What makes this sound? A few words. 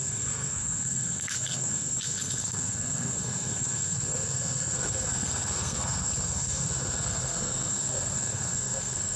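insect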